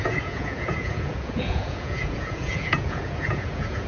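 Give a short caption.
A wooden spatula scraping and stirring melting butter around a frying pan, with scattered small scrapes and clicks.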